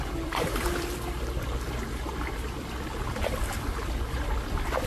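Water trickling and splashing, with a few sharper splashes about a half, three and a half and four and a half seconds in.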